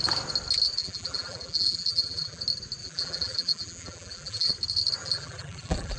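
Insects chirring in a steady high-pitched drone that swells in short pulses, over rustling of leafy riverbank plants and a few sharp clicks of handling.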